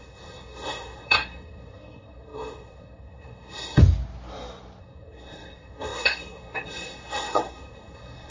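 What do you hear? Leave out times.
Two kettlebells being lifted in a repeated clean and jerk.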